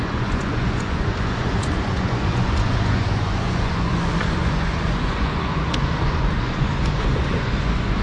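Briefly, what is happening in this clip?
A low, steady engine hum in the background, with a few light clicks.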